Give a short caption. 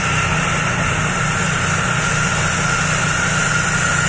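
MARC MP36PH-3C locomotive's EMD 16-645F3B two-stroke diesel prime mover running loud and steady under power, with a deep rumble and a high whine that rises slowly in pitch.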